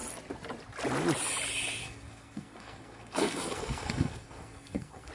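Fishing boat's engine running with a steady low hum, with two brief rushes of noise over it, about half a second in and again nearly three and a half seconds in.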